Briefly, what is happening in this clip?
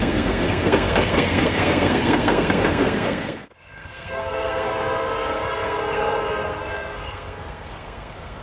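Norfolk Southern diesel freight locomotive's air horn sounding four blasts, the first and last long and two shorter ones between.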